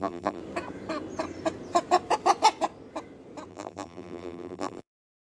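Aseel hen clucking in a run of short, sharp clucks, coming fast and loudest in the middle, then thinning out; the sound cuts off suddenly about four and a half seconds in.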